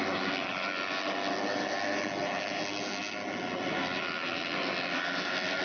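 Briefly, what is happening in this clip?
A pack of small racing motorcycles running hard at high revs. Several engines overlap, their pitches wavering as they pass through the corners.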